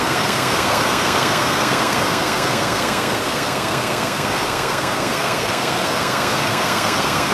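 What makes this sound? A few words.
rain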